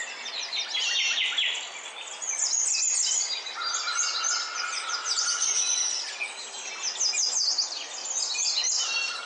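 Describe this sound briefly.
Birds chirping and trilling in quick runs of high repeated notes, with a few short steady whistles.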